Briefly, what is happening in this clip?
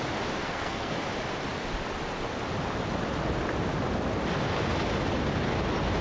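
Small waves breaking and washing over a flat sandy beach.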